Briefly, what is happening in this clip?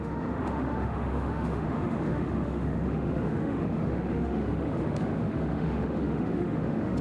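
Airbus A320 cabin noise in flight: the steady, loud roar of the jet engines and rushing air, heard from a window seat over the wing.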